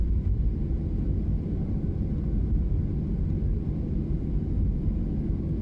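Steady low rumble inside an airliner's cabin as it taxis on the ground after landing.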